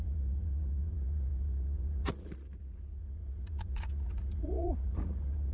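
A single rifle shot about two seconds in, over the steady hum of the idling four-wheel drive. A few sharp clicks follow.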